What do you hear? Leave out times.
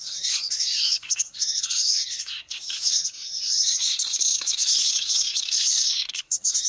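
Bird-lure recording of many small wild birds calling at once: a dense, loud chorus of rapid high chirps and twitters that runs on without a break.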